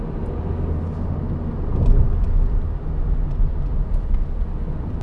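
Cabin noise of a Mazda2 with the 1.5 L SKYACTIV-D inline-four turbo-diesel on the move: a steady low drone of engine and tyre road noise, which the driver finds loud compared with the quiet powertrain. A brief louder swell comes about two seconds in.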